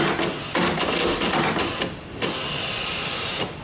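Canon PIXUS iX6830 inkjet printer's print-head carriage mechanism: a quick series of clicks and clatter, then the carriage motor whirs steadily for about a second and stops abruptly as the carriage travels to the middle for head removal.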